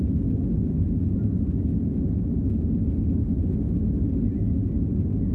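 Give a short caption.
Steady low rumble inside a Boeing 737's cabin, with the jet engines at idle thrust as the airliner taxis, before the take-off roll.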